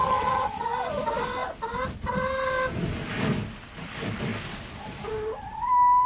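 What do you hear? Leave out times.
Domestic hens calling in their coop.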